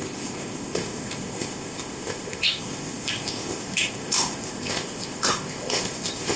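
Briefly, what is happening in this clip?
Close-up eating sounds.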